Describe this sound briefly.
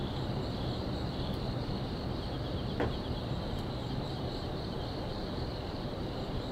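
Insects trilling steadily in a high, pulsing chorus over a low, steady distant hum.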